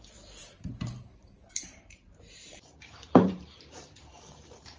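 Hands mixing and squishing rice on steel plates, with soft clinks of fingers and food against the metal. About three seconds in comes one short, loud vocal burst from one of the eaters, falling in pitch.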